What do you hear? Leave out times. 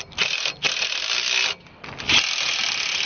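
Ratchet wrench on a socket extension clicking in several quick runs with short pauses, tightening the capped clamp bolts that pinch the solar panels down.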